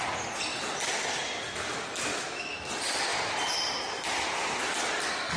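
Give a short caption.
Squash rally: the ball is struck by rackets and smacks off the walls, and the players' shoes give short, high squeaks on the wooden court floor. A steady hall background runs under it.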